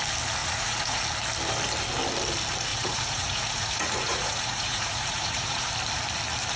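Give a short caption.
Masala-coated whole fish shallow-frying in hot oil in a pan: a steady sizzle, with a few sharp clicks of a metal spatula against the pan.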